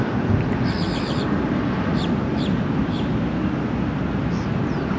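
Steady wind noise with small birds calling faintly over it: a quick run of high repeated notes about a second in, a few short high chirps over the next two seconds, and two more near the end.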